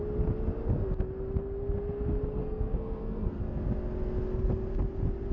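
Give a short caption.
Honda S2000's four-cylinder engine under hard acceleration on track.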